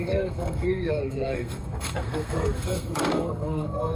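Soft background talk from people nearby over a steady low rumble, with a short, sharper sound about three seconds in.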